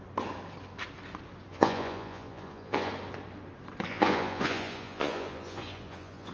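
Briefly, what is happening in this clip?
Tennis rally: the ball is struck by rackets and bounces on the hard court.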